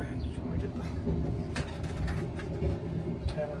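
Passenger train running, heard from inside a carriage: a steady low rumble, with one sharp click a little under halfway through and a few smaller knocks after it.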